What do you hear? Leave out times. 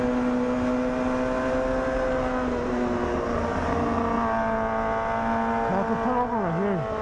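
2023 Kawasaki ZX-6R's 636 cc inline-four running hard under way, its pitch climbing and dropping with throttle and gear changes.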